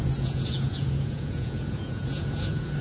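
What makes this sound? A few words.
hand handling rock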